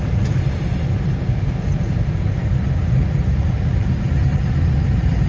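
Ram pickup truck's engine idling, a steady low rumble heard from inside the cab with the driver's door open.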